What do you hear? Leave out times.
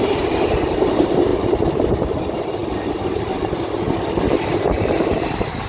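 Locomotive-hauled passenger train passing at low speed, its coaches running by with a steady low rumble of wheels on the rails and a few steady tones.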